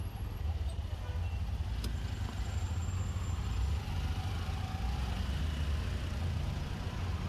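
Steady low rumble of a car on the move, the road and engine noise of a drive.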